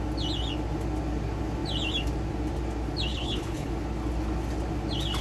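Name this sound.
budgie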